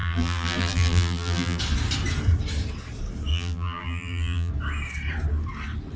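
Pigs in farrowing crates, sows with young piglets, grunting and squealing, with a few short high squeals around the middle, over a steady low hum.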